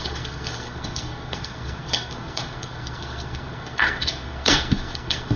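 Trading cards being handled and set down on a table: scattered soft taps and clicks, with two sharper clacks about three and a half and four and a half seconds in, over a low steady hum.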